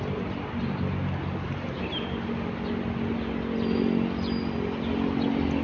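A steady low motor hum, like an engine running, with a few faint, short high chirps over it.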